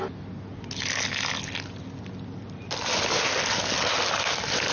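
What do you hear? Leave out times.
Crinkling and rustling in short bursts.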